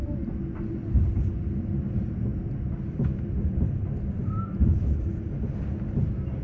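Rhaetian Railway Bernina Express train running, heard from inside the carriage: a steady low rumble with a few light clicks and a brief faint squeak about four and a half seconds in.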